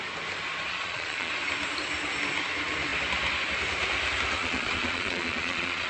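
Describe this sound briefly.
Hornby OO gauge Class 370 APT model train running on the track, its wheels and mechanism rattling along the rails.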